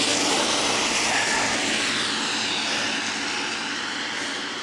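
Minibus driving away on a wet road: tyre hiss and engine noise fading steadily as it recedes.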